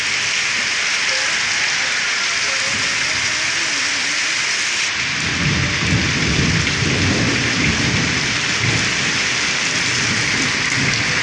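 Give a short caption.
Heavy rain pouring steadily and splashing into running water.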